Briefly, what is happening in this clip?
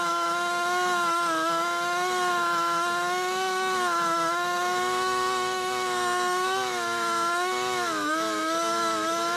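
Husqvarna two-stroke chainsaw running at high revs while cutting through a log, its pitch held steady under load.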